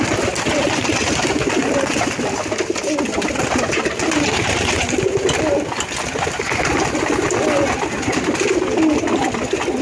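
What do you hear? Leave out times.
Domestic pigeons cooing over and over in a loft.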